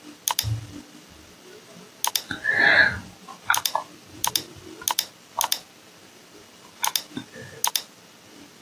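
Computer mouse buttons clicking, about eight times, each click a quick press-and-release pair, at an uneven pace. A faint soft rustle comes about three seconds in.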